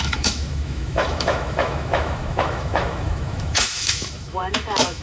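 FX Impact .30 PCP air rifle firing a single shot about three and a half seconds in, a sharp crack that is the loudest sound. A few light clicks of the rifle being handled come before it, and two more clicks follow about a second after.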